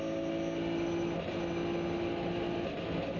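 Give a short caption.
Porsche 997 GT3 Cup race car's flat-six engine, heard from inside the cockpit, running hard at high revs.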